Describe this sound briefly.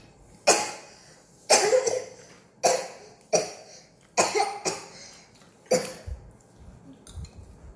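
Children's spoons and forks clinking and scraping on plastic plates and bowls during a meal, a string of short, sharp clicks at irregular intervals.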